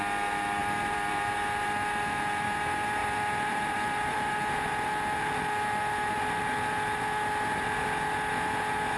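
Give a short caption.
Sport motorcycle engine running at high revs at full speed, with wind rushing past.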